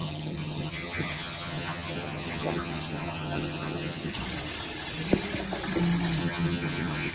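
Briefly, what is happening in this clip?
Water gushing and churning as it is pumped into a burrow, frothing up as the hole floods.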